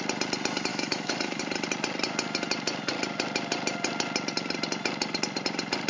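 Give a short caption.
Small combustion engine of a radio-controlled model aircraft running. It starts as a rapid buzzing.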